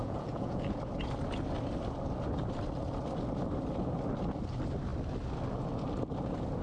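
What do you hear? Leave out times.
Steady rumble of a dog-drawn four-wheeled training cart's knobby tyres rolling over a dirt trail, with wind buffeting the handlebar-mounted microphone.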